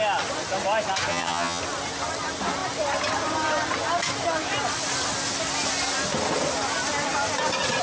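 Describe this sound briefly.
Meat cutlets frying on a flat-top griddle, sizzling steadily, with scattered sharp clicks and scrapes of metal tongs turning the pieces.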